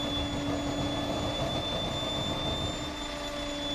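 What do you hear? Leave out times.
Wren 44 model turboprop engine running on its first startup, a steady turbine whine with the propeller turning.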